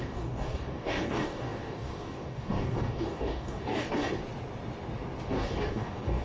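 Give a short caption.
Running sound inside a JR East E233 series 0-subseries electric commuter train: a steady rumble of wheels on the rails, broken by knocks from rail joints at uneven intervals.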